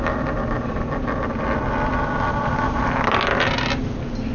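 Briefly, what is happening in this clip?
A spinning top whirring and rattling on a hard tabletop.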